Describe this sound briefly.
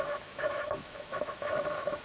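Muffled underwater sound heard through a submerged action camera's waterproof housing.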